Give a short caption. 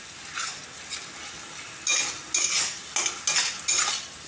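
Metal spatula scraping and knocking against an aluminium kadhai in irregular strokes as masala is stirred and fried, with a faint steady sizzle underneath.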